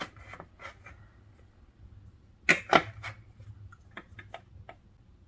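Scattered clicks and taps of hands pressing on and handling a plastic Godzilla-figure humidifier. There are two louder clicks a little under halfway through, with fainter taps before and after.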